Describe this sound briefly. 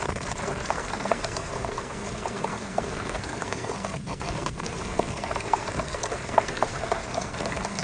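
Water from a pump-fed homemade waterfall fountain splashing and trickling steadily down its cement-coated styrofoam tiers into the pond below.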